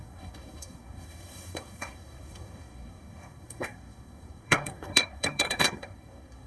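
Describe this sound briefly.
Metal tongs clinking against a barbecue grill.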